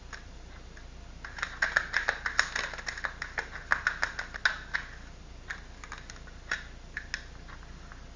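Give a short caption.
A deck of tarot cards being shuffled by hand.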